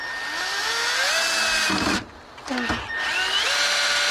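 Cordless drill driving screws into the wooden frame in two long runs. The motor whine climbs as it spins up, holds, and stops about two seconds in. After a short pause and a knock, a second run spins up and holds to the end.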